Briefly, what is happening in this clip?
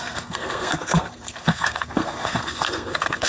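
Hands digging through loose-fill attic insulation.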